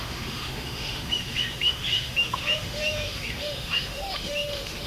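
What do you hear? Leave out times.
Many birds calling.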